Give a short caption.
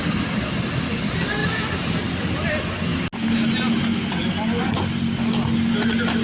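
Outdoor football pitch sound: distant shouting of players over a steady low hum, with a few sharp thuds of a football being kicked.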